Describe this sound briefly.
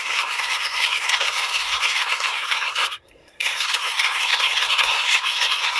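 Metal wire whisk beating yogurt in a bowl: a fast, even scratchy rattle of the wires stirring and scraping.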